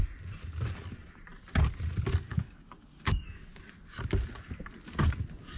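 A hand tool digging into the earth of an animal burrow: about six uneven strokes, each a dull thud, with scraping of soil between them.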